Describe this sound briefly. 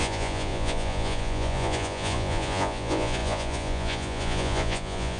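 Heavy rain drumming on the windshield and body of a Citroën Jumper van, heard from inside the cabin as a dense patter of small ticks, over the steady low rumble of tyres on a wet motorway.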